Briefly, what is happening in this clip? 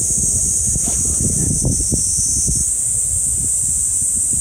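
Cicadas buzzing in a steady, high-pitched, continuous drone, with irregular low rumbles of wind on the microphone.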